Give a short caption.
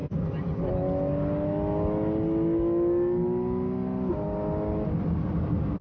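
A racing car engine accelerating hard through the gears, its pitch climbing and dropping back at each shift.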